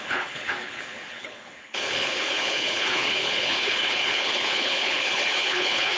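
Steam hissing loudly and steadily from the standing Stanier Princess Coronation class Pacific 46233 Duchess of Sutherland, starting abruptly about one and a half seconds in, with no exhaust beats. Before it, only quieter background with a few faint voices.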